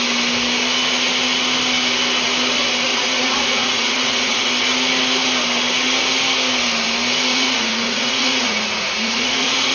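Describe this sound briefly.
Countertop blender running, puréeing chopped onion, bell peppers, cilantro and garlic with a little water for a sofrito.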